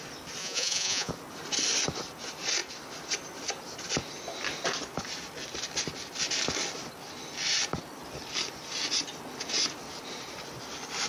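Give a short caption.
A rag wiping and rubbing inside a Bedford RL truck engine block, heard close up: irregular short rustling strokes mixed with small sharp clicks and scrapes against the metal.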